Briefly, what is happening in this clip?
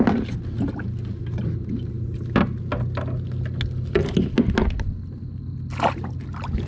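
Water splashing and sloshing beside a plastic kayak as a landed fish is handled at the side and let back into the water.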